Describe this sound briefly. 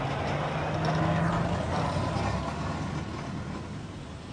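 Tracked amphibious assault vehicles (AAV7) running their diesel engines as they drive off the sand into the surf, with water splashing and waves breaking around them.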